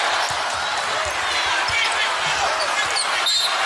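Steady arena crowd noise with a basketball being dribbled on a hardwood court: a run of dull bounces about every half second.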